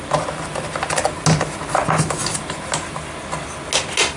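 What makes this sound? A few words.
sushi maker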